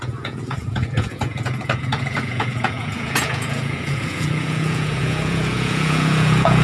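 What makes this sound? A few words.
motorcycle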